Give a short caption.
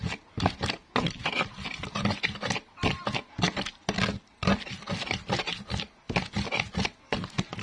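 Stone pestle grinding chilli and spice paste in a stone mortar (Indonesian cobek and ulekan).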